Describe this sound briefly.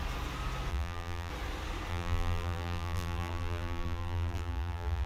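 A steady low engine rumble.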